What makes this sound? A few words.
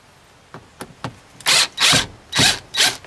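power drill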